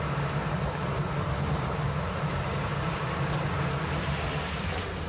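Steady mechanical hum, like a kitchen fan, over a light, even sizzle of fried fish pieces and onion masala cooking in oil in a non-stick pan.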